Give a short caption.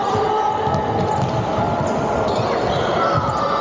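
A basketball bouncing on a hardwood court as it is dribbled, with voices of players and onlookers echoing in a large hall.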